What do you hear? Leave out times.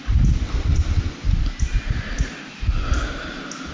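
Wind buffeting the microphone in gusts, with scattered clicks and rustles from a knife slitting open a snakehead's belly and hands pulling the fish apart on cardboard.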